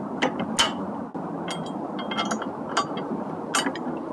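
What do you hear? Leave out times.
Metal sub-cage brackets and bolts clinking and knocking against a Honda Grom's tail as they are fitted by hand.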